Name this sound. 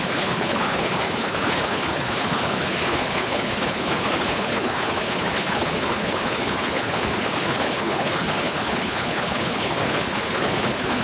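stream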